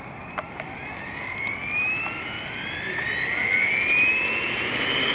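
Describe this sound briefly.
Mikado Logo 480 electric RC helicopter spooling up on the ground: the motor and drive whine rises steadily in pitch while the rotor's whoosh grows louder.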